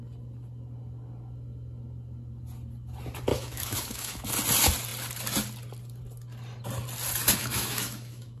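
Tissue paper rustling and crinkling in a cardboard shoebox as a hand moves a shoe among it, in irregular bursts beginning about two and a half seconds in. A steady low hum runs underneath.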